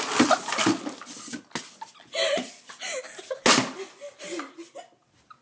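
People laughing, with two sharp smacks, one just after the start and one past the middle.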